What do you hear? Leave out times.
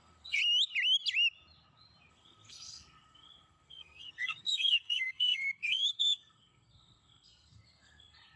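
Oriental magpie-robin singing five loud phrases of rapid, swooping whistled notes.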